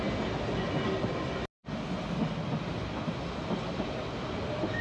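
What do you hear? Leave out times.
Manx Electric Railway electric tramcar running along the track: a steady rumble of wheels on rail.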